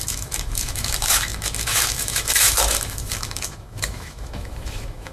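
Foil wrapper of a trading-card pack being torn open and crinkled, the crackling loudest about two and a half seconds in, then dying down to a few light ticks as the cards are handled.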